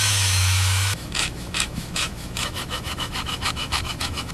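A small hand-held rotary tool runs with a steady whine and hum, grinding a small plastic part, and stops about a second in. Then a needle file scrapes across the plastic part in quick short strokes, about five a second.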